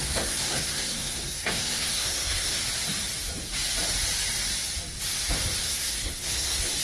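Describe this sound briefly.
Narrow-gauge steam locomotive pulling away.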